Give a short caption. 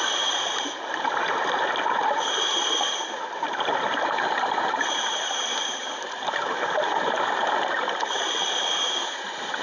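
Scuba diver breathing through a regulator underwater: continuous bubbling and gurgling.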